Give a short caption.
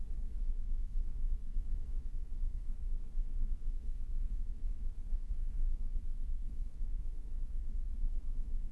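Steady low rumble with a faint hum, unchanging throughout.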